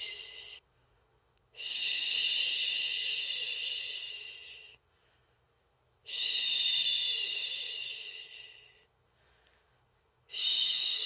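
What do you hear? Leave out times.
A woman shushing, long soothing 'shhhh' sounds to lull a baby to sleep.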